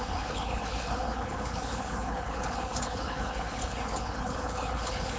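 A steady hum, with faint scattered crackles of tilapia simmering in coconut milk in a pot on a gas stove.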